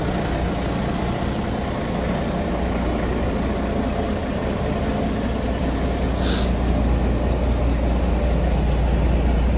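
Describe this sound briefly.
Heavy truck diesel engine running steadily.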